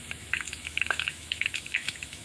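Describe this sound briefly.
Cumin seeds, bay leaves and whole dried red chillies sizzling in hot mustard oil in a kadai, with quick irregular crackles and pops: the tempering (tadka) stage of a curry.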